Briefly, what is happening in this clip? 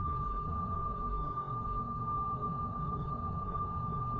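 Truck engine running, heard from inside the cab, under a steady high-pitched tone.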